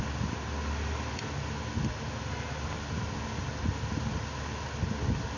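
Steady background noise with an irregular low rumble throughout, and a faint click about a second in.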